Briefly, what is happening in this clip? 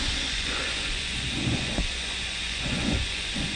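Steady hiss of workshop room tone with a faint hum, broken by scattered light knocks and clicks.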